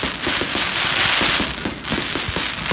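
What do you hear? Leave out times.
Aerial fireworks bursting in a rapid, unbroken barrage.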